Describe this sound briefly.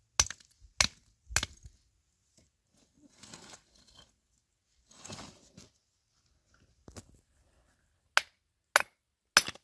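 A hammer striking a lump of white stone, breaking it into pieces.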